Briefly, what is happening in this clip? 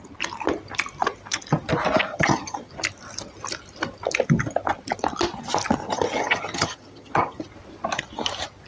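Eating crispy deep-fried chicken feet close to the microphone: irregular crisp crunches and bites, with chewing between them.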